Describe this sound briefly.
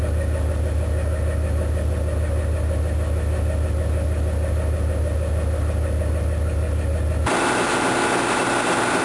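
A 1950 Fairbanks-Morse marine diesel engine running steadily.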